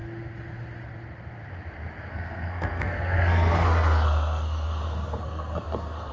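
A car passing by on the road: its tyre and engine noise swells to a peak about halfway through, then fades away.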